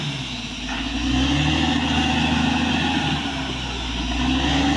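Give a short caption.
Caterpillar D6R XL crawler bulldozer's diesel engine running loudly.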